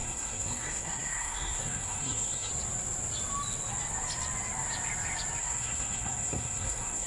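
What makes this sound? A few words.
rooster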